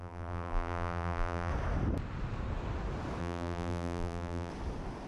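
Wind buffeting the microphone over the sound of surf breaking and washing up a pebble beach, with one wave's wash swelling during the first two seconds. A brief click comes just after two seconds in.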